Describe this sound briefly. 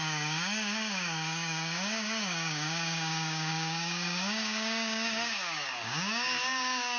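Chainsaw cutting into a felled trunk.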